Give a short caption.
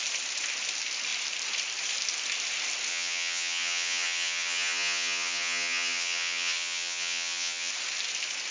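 Heavy rain pouring onto a street and pavement, a loud steady hiss that holds without let-up.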